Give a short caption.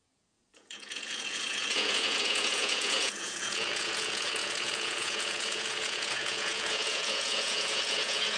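Glass marbles rolling and clacking through a wooden marble run.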